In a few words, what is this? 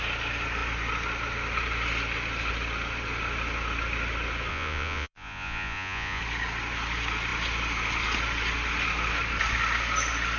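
machinery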